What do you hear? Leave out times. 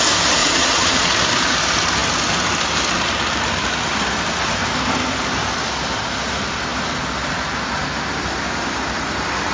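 Lionel O-gauge model train running on three-rail track.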